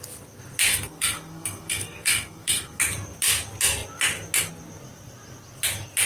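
Kitchen knife dicing paneer on a stainless steel plate: a string of sharp clicks as the blade goes through the cheese and taps the metal, irregular at about two or three a second, pausing for about a second near the end before a few more.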